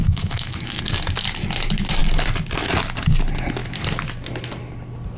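Foil wrapper of an Upper Deck Series 1 hockey card pack being torn open and crinkled. The crackling is loudest in the middle and dies away about four and a half seconds in.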